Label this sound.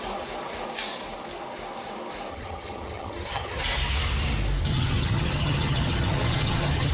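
engine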